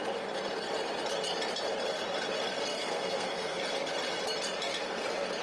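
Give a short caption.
Electric tram in motion, its body and running gear rattling and clattering steadily as it rolls along the track.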